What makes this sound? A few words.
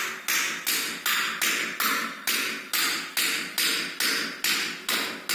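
hammer tapping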